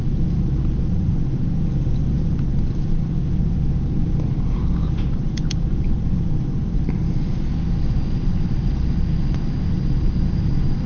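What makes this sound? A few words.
hum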